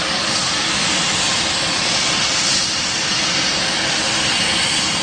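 Jet airliner's engines running, heard as a steady, loud rushing noise with a faint high whine.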